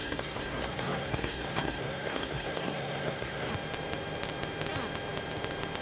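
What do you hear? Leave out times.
Steady engine and propeller drone of a Cessna 172 in cruise, heard through the headset intercom.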